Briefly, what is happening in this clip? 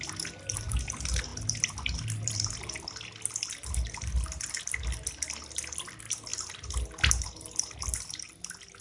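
Bamboo cascade fountain running: water pours from bamboo spouts into a chain of bamboo cups and splashes into a bamboo trough. The trickle is steady, with many small drips and splashes throughout.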